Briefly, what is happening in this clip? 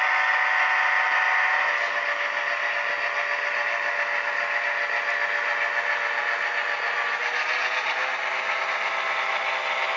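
Soundtraxx Tsunami sound decoder in a Proto 2000 HO-scale EMD SD9 model locomotive playing steady diesel engine sound through its newly fitted speaker as the model runs.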